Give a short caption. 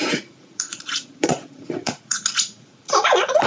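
A metal spoon scraping and clinking against a glass measuring cup and the shortening can while scooping thick vegetable shortening.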